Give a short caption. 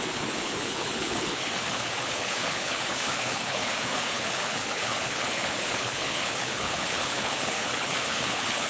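Multnomah Falls: a steady, even rush of falling water.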